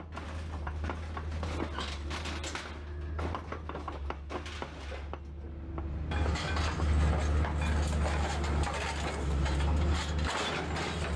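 Excavator diesel engine running steadily under the clanking and crunching of scrap metal as a hydraulic sorting grapple grips and drags tangled steel racking and wire. The metal noise gets louder about halfway through, and everything cuts off suddenly near the end.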